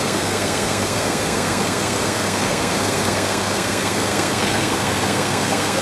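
Steady low hiss of room tone, with a faint thin high whine running underneath and no distinct sounds.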